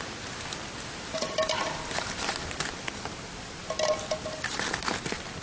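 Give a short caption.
Dishes and utensils clinking: several short clusters of quick hard knocks, each with a brief ringing tone.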